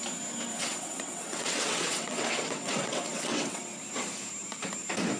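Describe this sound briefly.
3D pen running as it extrudes plastic filament.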